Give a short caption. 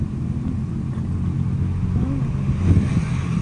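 Street noise: a low, uneven rumble throughout.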